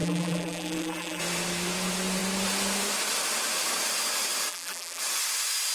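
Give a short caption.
Fairchild J44 turbojet turning over during a start attempt, with a loud rushing of air through the engine.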